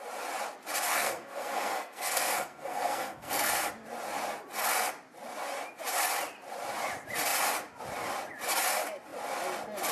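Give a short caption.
Two-man pit saw ripping lengthwise through a timber on trestles, worked up and down by a top and a bottom sawyer.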